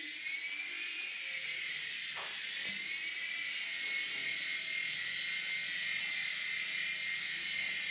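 Small electric motor and spinning rotors of a remote-control toy helicopter in flight, a steady high-pitched whine that wavers slightly in pitch as it flies.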